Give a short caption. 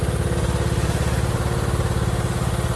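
Riding lawn tractor's small engine running steadily as it works back and forth, with a few short sharp knocks along the way.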